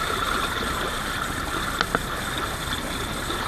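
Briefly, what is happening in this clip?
Water rushing and splashing along the inflatable hulls of a Minicat Guppy catamaran sailing through a light chop, with scattered sharp clicks and knocks from the boat.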